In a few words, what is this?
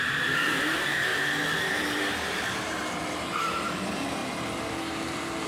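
race car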